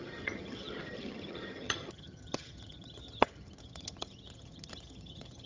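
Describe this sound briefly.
A metal ladle clinks against glass jars as liquid is poured into them.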